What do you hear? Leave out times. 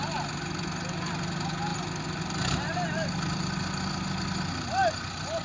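Diesel engines of a Mahindra Arjun tractor and a JCB 3DX backhoe loader running under load while the bogged-down tractor and its sand-loaded trailer are worked free of soft ground.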